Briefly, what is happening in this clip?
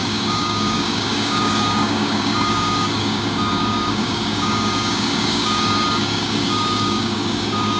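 Heavy harvest machinery running steadily, its engine a constant hum under a high hiss.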